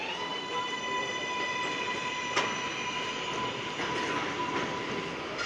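R188 subway train pulling away, its propulsion whine rising in pitch and then holding a steady tone over the rumble of wheels on the rails, with one sharp clack about two and a half seconds in.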